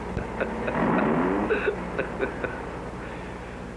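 A man's quiet chuckling in short bursts, with a rising voiced 'hm' about a second in, over a steady low hum. A sharp click comes just before the chuckling.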